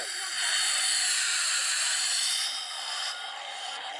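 Beer hissing and spraying out of a hand-pumped keg picnic tap into a plastic cup, a loud steady hiss that eases a little near the end. The foam in the cup suggests the keg is pouring foamy.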